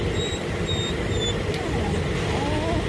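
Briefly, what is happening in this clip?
Steady low rumble inside a parked van's cabin, with a few faint, short high whines from the dog waiting on the seat.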